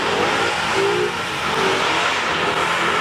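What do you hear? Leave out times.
Fox-body Ford Mustang doing donuts: the engine revs up and down again and again over the steady hiss and squeal of spinning rear tyres.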